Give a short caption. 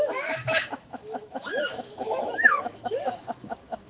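Young children squealing, shrieking and laughing at play, with high, rising and falling squeals throughout.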